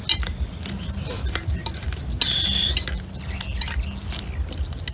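Metal spoon clinking and scraping against an enamel pot of fish soup as it is stirred, with one sharp clink about half a second in and a short scrape around the middle.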